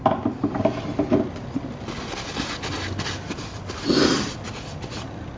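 Motor oil being poured through a funnel into the dry-sump oil tank of a Polaris Sportsman 500 HO quad: it starts suddenly with short glugs, then trickles and splashes with a louder gurgle about three and a half seconds in, and stops shortly before the end.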